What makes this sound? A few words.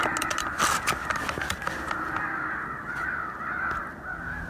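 crow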